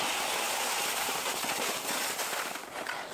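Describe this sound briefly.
Loaded plastic pulka sled dragged over crusted snow: a dense crackling, crunching scrape that fades as the sled moves away.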